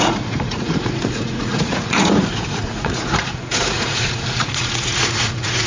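Crumpled packing paper crinkling and rustling as hands dig through a small cardboard box, with two sudden louder noises: one at the very start and one about two seconds in.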